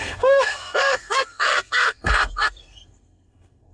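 A man's high-pitched, breathless cries in a quick run of short bursts, with a knock partway through, then a brief lull.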